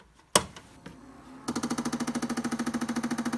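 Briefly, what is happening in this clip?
A sharp click as the power comes on.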